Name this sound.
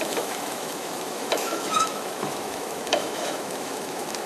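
frying food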